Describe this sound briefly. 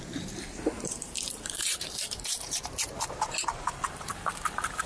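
Close-miked eating sounds: chewing of instant noodles, tomato and lettuce.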